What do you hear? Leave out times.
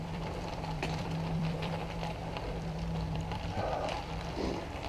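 Bicycle rolling slowly over gravel.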